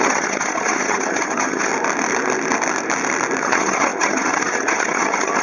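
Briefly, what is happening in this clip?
Ground fountain firework spraying sparks.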